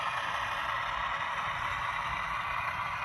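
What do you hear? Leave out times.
Model freight train rolling along the track behind a model ES44 diesel locomotive.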